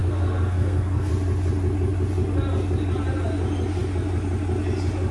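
A BMW 850i idling through a full stainless-steel aftermarket exhaust with a 3-inch ceramic-coated downpipe and Sirrush resonators, giving a steady, deep exhaust rumble that holds even, with no revving.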